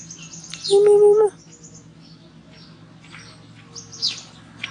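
Small birds chirping now and then, with a single short beep of steady pitch about a second in, the loudest sound.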